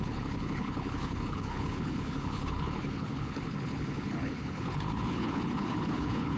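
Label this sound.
backhoe loader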